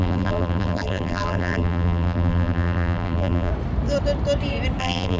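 Short bursts of people talking, once early on and again near the end, over a steady low rumble of outdoor background noise.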